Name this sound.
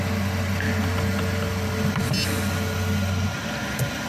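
3D printer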